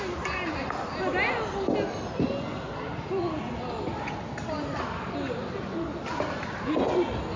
Soundscapes > Urban
Dutch hockey girls being trained by a male coach. Recorded in the afternoon with an iPhone 16 in stereo.